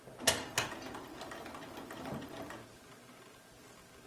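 Bernina sewing machine starting to stitch a curved seam: two sharp clicks about half a second in, then a run of lighter ticks that stops about a second before the end.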